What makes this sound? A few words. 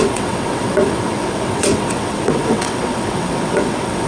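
component leads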